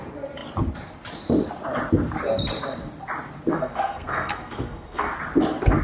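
Table tennis ball clicking back and forth off the bats and the table in a rally, a quick run of sharp ticks, with further ball clicks from other tables in play.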